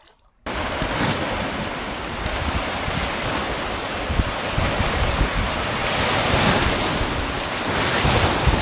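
Whitewater rapids rushing around the bow of an inflatable raft: a loud, steady wash of churning water with wind noise on the microphone, cutting in suddenly about half a second in.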